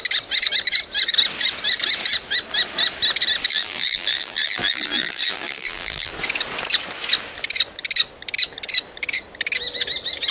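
Common kestrel nestlings calling: a rapid, unbroken run of high, repeated calls, several a second.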